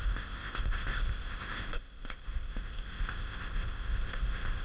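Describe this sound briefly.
Downhill mountain bike running down a wet dirt trail, heard from a helmet-mounted GoPro: a steady rush of tyre noise under a heavy low wind rumble on the microphone, with sharp clicks and knocks from the bike over bumps scattered throughout.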